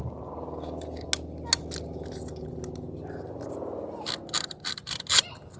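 Light clicks and taps from a plastic dome camera housing and screw being handled and lined up, with a cluster of sharper clicks after about four seconds, over a steady low hum.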